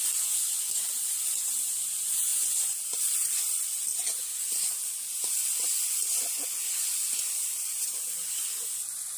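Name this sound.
frying vegetables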